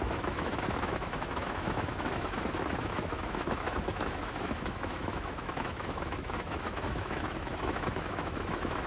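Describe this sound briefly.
Steady rain pattering on a surface, a dense, even patter of drops that neither builds nor fades.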